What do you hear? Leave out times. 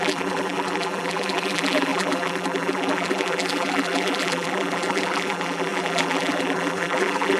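A long rake of loaded timber freight wagons rolling past close by: a steady rumble and clatter of wheels on the rails.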